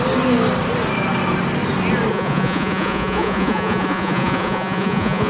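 Cars idling and creeping forward in a slow line, with a steady low engine hum, and people talking in the background.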